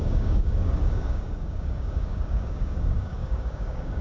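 Wind buffeting the microphone in a heavy low rumble, with a faint steady whine coming in about a second in.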